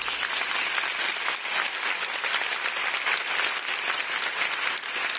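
Audience applauding, dense and steady clapping.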